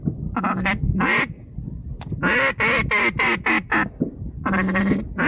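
Loud duck quacks in three runs: a few about half a second in, a quick string of six or seven around the middle, and two or three more near the end.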